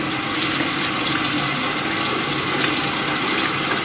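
Bathroom faucet running steadily into the sink.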